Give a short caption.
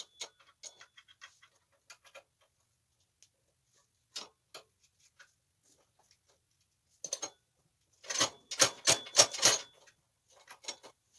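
Scattered metal clinks of tools and roller chain being handled.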